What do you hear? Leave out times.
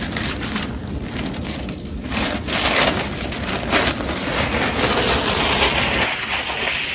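Crinkling and rustling of a new MacBook Air's protective cover sheet as it is peeled off the screen and handled, with many small crackles.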